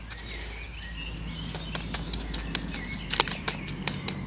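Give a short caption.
Close handling noises.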